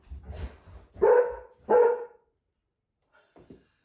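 A dog barking twice in quick succession, about a second in, the barks less than a second apart.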